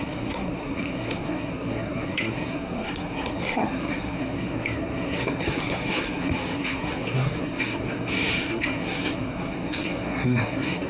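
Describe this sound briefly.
Two people chewing food close to the microphone: short mouth clicks and smacks of eating scattered throughout, over a faint steady low hum.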